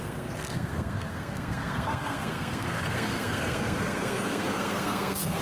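Road traffic with heavy vehicles, a city bus and a cement mixer truck, driving past on the road and growing louder over the second half, with a steady engine hum near the end.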